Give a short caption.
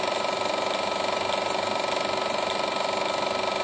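EIKI Slim Line 16mm film projector running: a steady, rapid mechanical clatter of the film being drawn through its gate.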